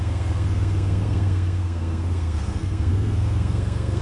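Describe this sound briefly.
Can-Am Outlander ATV's V-twin engine running under the rider while riding a muddy trail, its note rising and falling as the throttle opens and closes.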